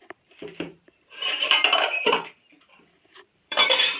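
Kitchen utensils and containers being handled: a few light knocks, then two spells of clattering and scraping, a longer one about one and a half seconds in and a shorter one near the end.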